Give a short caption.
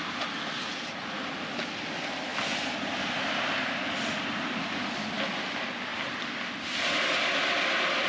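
A live Christmas tree being pulled through a metal netting funnel: the branches and needles rustle and scrape against the metal as the net closes around the tree.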